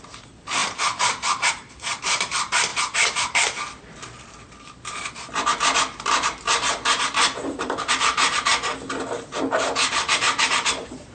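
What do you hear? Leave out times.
Wooden lamp-kit parts sanded by hand on a sheet of sandpaper.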